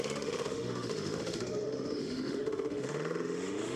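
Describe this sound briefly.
Car engine revving hard, its pitch climbing, falling back and climbing again.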